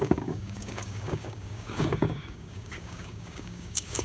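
A few irregular knocks and rubbing noises from a handheld camera being moved about, loudest just after the start, around two seconds in and near the end, over a steady low hum.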